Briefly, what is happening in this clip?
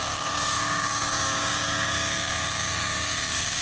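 Lifted 4x4 mud truck's engine at full throttle through a mud bog pit.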